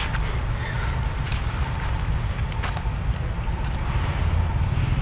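Forest ambience: a steady high insect buzz, with a short high call repeating every second or so, over a low rumble and a couple of faint clicks.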